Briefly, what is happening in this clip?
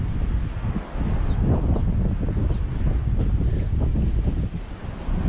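Wind buffeting the microphone in uneven gusts, a heavy low rumble that swells and eases.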